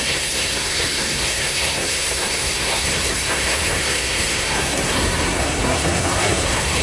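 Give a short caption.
Freight cars of a long, heavy train rolling past: a steady rumble and rattle of steel wheels on rail, with clickety-clack over the rail joints and a thin wheel squeal.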